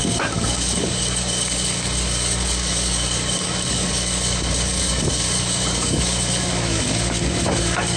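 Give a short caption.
Wood splitter engine running steadily, with scattered sharp knocks of wood.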